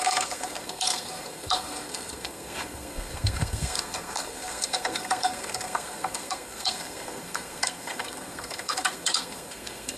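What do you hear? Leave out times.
Irregular light clicks, ticks and rustling of a cable routing kit's line and small fittings being handled and fed into a bike frame.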